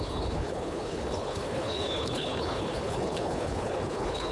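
Outdoor nature ambience: steady low background noise with a few faint, short, high bird chirps, one gliding downward about two seconds in.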